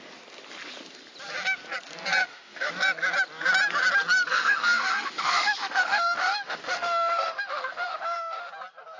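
A flock of geese honking as it flies over, many overlapping calls from about one and a half seconds in. The calls cut off suddenly near the end and give way to a low rumble of wind on the microphone.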